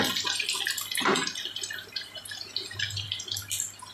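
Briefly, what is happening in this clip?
Battered tempeh slices frying in shallow oil in a wok: a steady sizzle full of crackles and pops, with a wooden spatula scraping and knocking against the pan as the pieces are turned.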